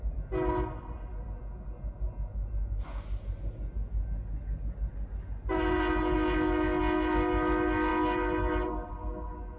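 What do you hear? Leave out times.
Diesel locomotive air horn approaching a grade crossing.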